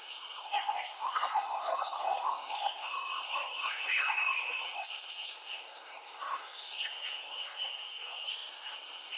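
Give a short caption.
Several songbirds chirping and trilling together: overlapping high whistled notes and rapid pulsed trills.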